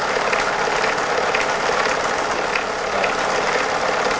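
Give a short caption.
Steady mechanical whirr with a faint hum and light scattered ticks, the sound of a film projector running.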